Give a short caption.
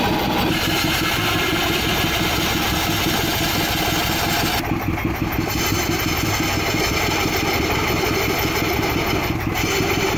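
A manual wood lathe runs steadily, its motor and drive giving a fast, even throb.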